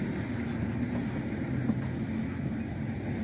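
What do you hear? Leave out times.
Freight cars of a slow train rolling past.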